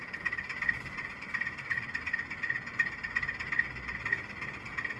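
Model train running on a layout: a steady whir with frequent faint clicks.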